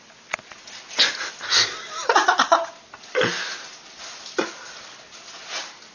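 A person laughing in breathy bursts. The loudest part is a quick run of laughs about two seconds in.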